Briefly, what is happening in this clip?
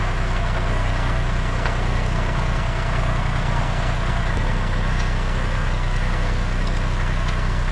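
Compact tractor engine idling steadily, with a few sharp knocks.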